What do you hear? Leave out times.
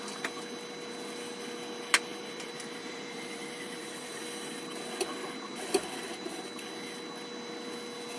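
Sped-up robot-lab sound.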